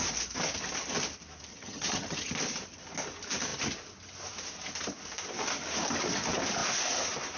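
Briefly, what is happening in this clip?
Cardboard boxes being torn open by hand: packing tape ripped, cardboard flaps pulled and crumpled, plastic wrapping and packing paper rustled, in irregular bursts over a faint steady high-pitched whine.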